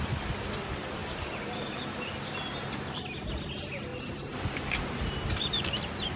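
Small birds chirping in short high calls, a quick run of them about one and a half seconds in and more later, over a steady outdoor background rumble. A few short clicks of a metal spoon scraping pulp from a hard wood apple shell come in the second half.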